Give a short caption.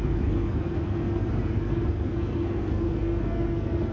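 Running sound heard from inside a moving electric multiple-unit suburban train.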